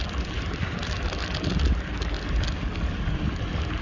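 Bicycle rolling over packed sandy ground, with wind rumbling on the microphone and scattered small clicks from the tyres and bike.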